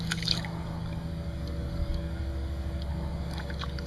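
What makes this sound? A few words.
fish splashing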